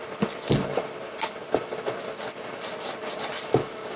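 A few sharp clicks and knocks of handling on the bench, the loudest a little under a second in and another near the end, over a faint steady hum.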